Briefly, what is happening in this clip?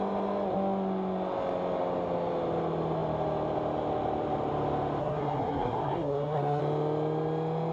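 Vehicle engine running, its pitch slowly rising and falling as the vehicle speeds up and slows down, with sudden drops in pitch a few times, as at gear changes.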